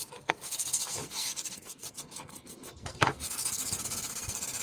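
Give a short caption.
Steel wool scrubbing the rusty iron blade of a bill hook in a shallow tray of liquid.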